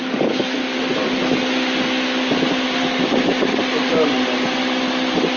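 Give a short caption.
Electric floor fan running steadily with a low hum, close by, with a few soft knocks and rustles from handling.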